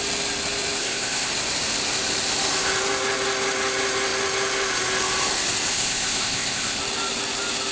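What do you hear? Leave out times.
Motor-driven Lego Technic gear train and turntable running steadily as it slowly rotates and tilts a model car, a continuous whirring gear chatter.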